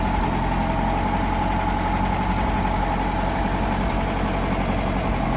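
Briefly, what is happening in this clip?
Mercedes-Benz 190SL's 1.9-litre four-cylinder engine idling steadily.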